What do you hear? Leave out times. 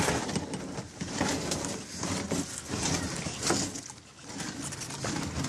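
Water splashing and sloshing around a plastic kayak moving out onto a flowing river, with wind rumble and irregular knocks of handling on the phone's microphone.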